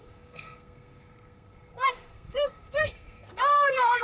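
A child laughing in short high-pitched squeals during rough-and-tumble play: quiet for about two seconds, then three quick yelps and a louder, longer squeal near the end.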